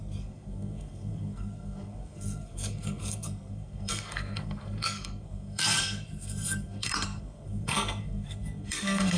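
Aluminium Vietnamese phin coffee filter lids being set on the filters and handled: a scattering of light metal clinks and scrapes over a steady low hum.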